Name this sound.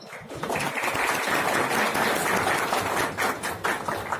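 applause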